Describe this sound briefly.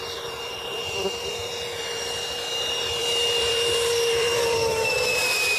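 A scratch-built radio-controlled Avro Arrow jet flying, its 90 mm electric ducted fan giving a steady whine. The whine grows louder as the jet approaches.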